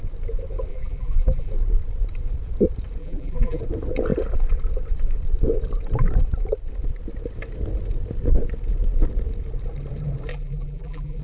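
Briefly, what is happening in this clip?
Underwater sound as heard by a submerged camera: muffled water movement and low rumble.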